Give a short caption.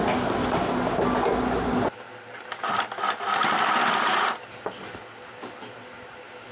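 A Wonder Stitch electric sewing machine runs in short bursts as it stitches down a double-folded fabric edge.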